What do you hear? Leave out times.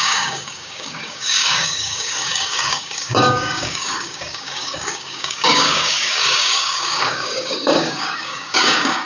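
Water spinach sizzling and frying in a wok while a metal spatula stirs and scrapes it, with sharp clinks of the spatula against the wok a few times.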